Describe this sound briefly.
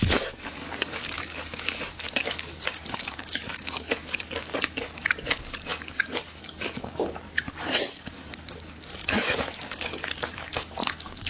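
Close-miked wet biting and chewing of Chinese blood sausage, with frequent irregular smacks and sucking noises from the mouth.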